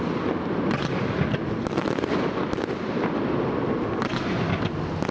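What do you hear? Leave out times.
A multi-shot fireworks cake firing.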